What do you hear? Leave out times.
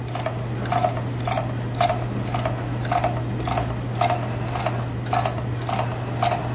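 A wooden spoked wheel fitted with magnets turning beside a lever arm in a wooden frame, the mechanism clicking in an even, steady rhythm. Each click has a short ringing tone, and a steady low hum lies underneath.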